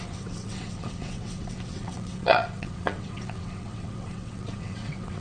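A baby makes one short, loud vocal sound, like a hiccup or squeak, about two and a half seconds in, and a small click follows.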